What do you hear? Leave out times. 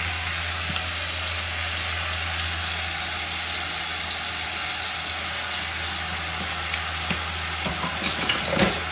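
Chicken pieces sizzling in a wok as they are stir-fried with a wooden spatula, a steady hiss.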